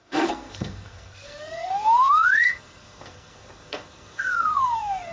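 A click, then a whistle-like tone gliding steadily up in pitch for about a second and a quarter and stopping abruptly; after another click, a similar tone glides down for nearly two seconds.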